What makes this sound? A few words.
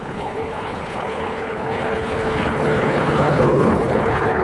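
vehicle engine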